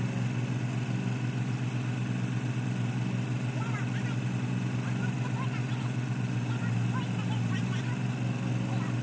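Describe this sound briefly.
Caterpillar 287B compact track loader's diesel engine running steadily while it lifts and sets a log onto a sawmill bed.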